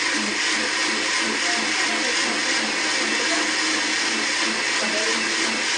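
Countertop blender running steadily at full speed, its jar full of cooked beans and chiles being pureed into a thick sauce.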